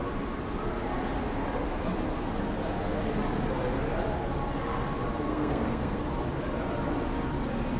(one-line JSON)
{"title": "León, Guanajuato, Mexico - Afuera de Liverpool. Ahora parte del centro comercial y que antes era estacionamiento.", "date": "2022-06-15 14:11:00", "description": "Outside of Liverpool. Now part of the shopping center and was previously a parking lot.\nI made this recording on june 15th, 2022, at 2:11 p.m.\nI used a Tascam DR-05X with its built-in microphones and a Tascam WS-11 windshield.\nOriginal Recording:\nType: Stereo\nEsta grabación la hice el 15 de junio 2022 a las 14:11 horas.", "latitude": "21.16", "longitude": "-101.70", "altitude": "1827", "timezone": "America/Mexico_City"}